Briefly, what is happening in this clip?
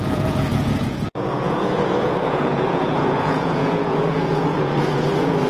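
Superstock speedway cars' V8 engines running at race speed, several engines overlapping and rising and falling in pitch as the pack laps a dirt oval.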